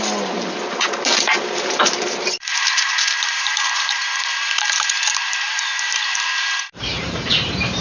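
Unpacking sounds: plastic packaging rustling and crinkling, with scattered sharp clicks and knocks as the parts are handled. The sound changes abruptly about two and a half seconds in and again about six and a half seconds in.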